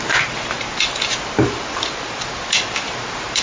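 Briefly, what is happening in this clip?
Light plastic clicks and taps as a telephone handset's plastic shell and circuit board are handled and separated.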